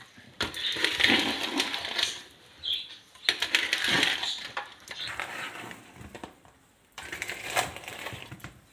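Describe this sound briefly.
A spoon scraping and clattering against a metal pot as fried banana chips are stirred and tossed through thick jaggery syrup, in irregular bursts with short pauses; this is the stage where the chips are coated in the syrup.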